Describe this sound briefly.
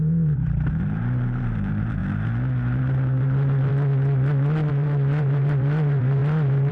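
Honda TRX450ER quad's single-cylinder four-stroke engine under load on sand.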